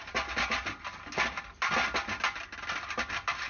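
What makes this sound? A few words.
metal parts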